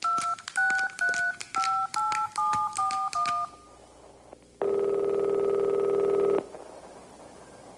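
A telephone number keyed in on a touch-tone phone: about eight quick two-note dialing beeps, each starting with a key click. After a short pause comes one ring of the ringback tone on the line, lasting just under two seconds.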